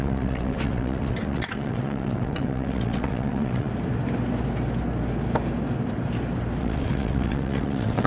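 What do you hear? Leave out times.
Steady hum inside a Shinkansen passenger car standing at a station, with a low steady tone under the noise and a few faint clicks.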